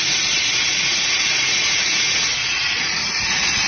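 Compressed air hissing steadily through an air-driven venturi vacuum tester as it pulls a vacuum on a car's cooling system. The hiss dips slightly about two and a half seconds in, then cuts off sharply just before the end, as the air is shut off with the vacuum gauge near its target.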